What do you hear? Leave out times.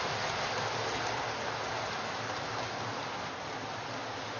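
Model Class 43 HST train running on the layout's track: a steady rushing of wheels on rail with a low motor hum, easing slightly in level.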